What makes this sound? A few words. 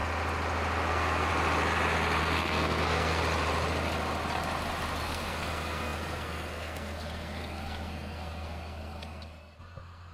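tractor engine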